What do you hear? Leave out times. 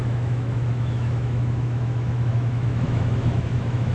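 Seaside ambience: a steady low rumble under an even wash of wind and distant surf.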